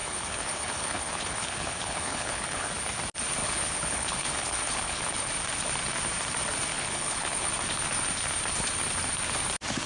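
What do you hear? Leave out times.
Monsoon rain falling steadily on grass, puddles and leaves.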